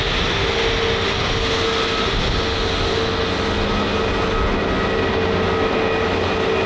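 Jet engines of a Frontier Airlines Airbus A320-family airliner running as it rolls along the ground: a steady, loud engine noise with a held whine.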